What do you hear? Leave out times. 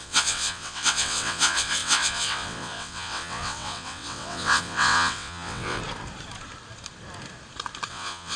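Paintball markers firing at a paintball field: rapid strings of sharp pops.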